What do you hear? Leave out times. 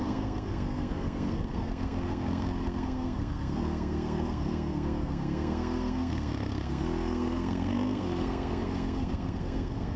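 Off-road vehicle engine running hard across sand, its pitch rising and falling with the throttle, under heavy wind noise on a helmet camera.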